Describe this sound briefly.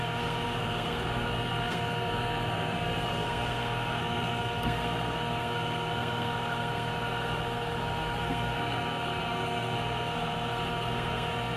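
A small electric motor running steadily, a constant hum and whir with several held tones.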